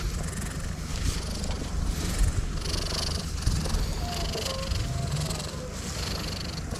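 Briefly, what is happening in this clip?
Brown tabby cat purring steadily while it is being stroked.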